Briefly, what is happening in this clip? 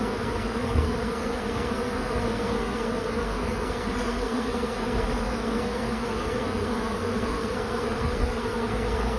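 A swarm of honey bees in flight, thousands of wings making a dense, steady buzzing hum as the swarm moves into a swarm trap.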